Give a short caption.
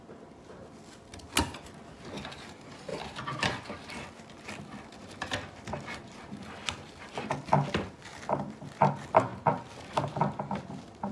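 Red decorative mesh being bunched and looped by hand around a wire wreath frame.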